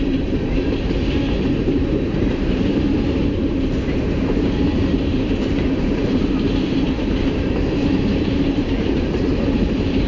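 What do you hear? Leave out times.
Freight train cars, tank cars and covered hoppers, rolling steadily past on the rails: a continuous loud rumble and rattle of wheels on track.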